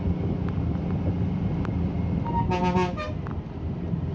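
Steady drone of a moving bus's engine and road noise heard from inside the cabin, with a vehicle horn honking for under a second about two and a half seconds in.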